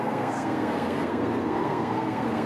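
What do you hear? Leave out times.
Several sport-truck race engines running together on the track, a steady drone with overlapping pitches that rise and fall slightly.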